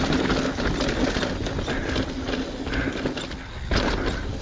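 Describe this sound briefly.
Mountain bike riding fast down a rooty, rocky dirt trail: tyres rumbling over the ground, with frequent sharp knocks and rattles from the bike as it hits roots and rocks, and wind on the microphone.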